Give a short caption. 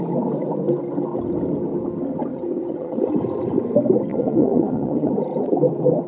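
Muffled underwater soundscape: a low, churning gurgle with a few faint held tones drifting through it.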